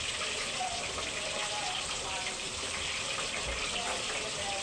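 Catfish frying in hot oil in a covered pan: a steady sizzle with fine crackles of spattering oil.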